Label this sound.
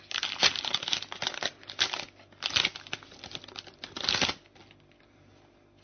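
foil wrapper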